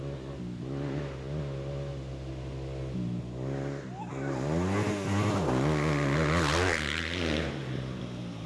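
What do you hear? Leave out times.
Yamaha WR250R single-cylinder four-stroke dirt bike approaching and revving, growing louder.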